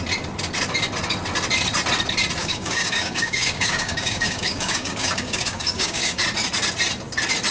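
Steady scratchy rattling noise of rapid tiny clicks from a moving open resort tram.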